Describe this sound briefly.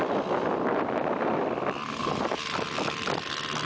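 Quad bike (ATV) engines running and whining on the sand, under loud wind noise on the microphone.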